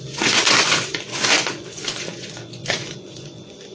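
Plastic packaging of a one-kilogram bag of frozen crab sticks crinkling as it is handled and turned over, loudest in the first two seconds, with a short rustle again near three seconds.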